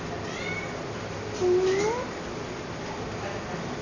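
Domestic cat meowing: a faint short call near the start, then a clearer meow about halfway through that rises in pitch.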